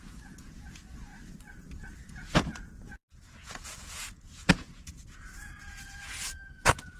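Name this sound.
rooster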